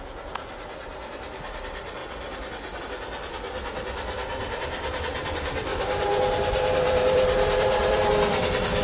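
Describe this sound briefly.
Steam locomotive approaching unseen, its working sound growing steadily louder.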